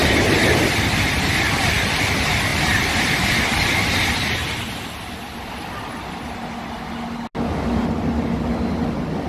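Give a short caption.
Shinkansen high-speed trains passing through a station without stopping.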